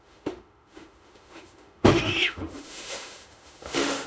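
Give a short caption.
Plastic packaging rustling as a Bauer 10-amp 4x24 belt sander is unwrapped.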